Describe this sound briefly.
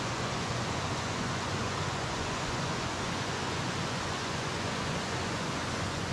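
Mountain stream rushing down a rocky gorge over a chain of waterfalls: a loud, steady rush of water.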